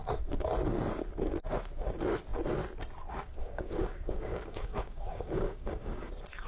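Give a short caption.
Crunching bites and chewing of a frozen sweet ice bar coated in green powder: dense crackly crunches throughout.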